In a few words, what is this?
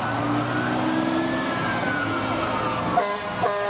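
siren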